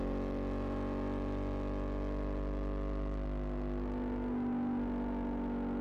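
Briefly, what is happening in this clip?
KTM Duke 200's single-cylinder engine running through an SC Project SC1-R exhaust while riding. The engine note climbs gently, eases back.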